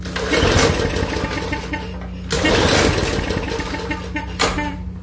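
Small gasoline engine being pull-started on its recoil cord: two long pulls that crank it over and a short third one near the end, without it catching and running.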